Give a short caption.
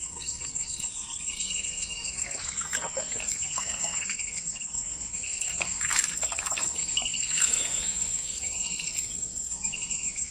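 Insects trilling steadily at a high pitch.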